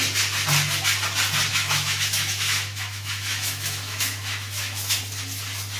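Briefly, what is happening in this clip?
Sponge scrubbing a wet, soapy puppy's fur in quick repeated rubbing strokes, over a steady low hum.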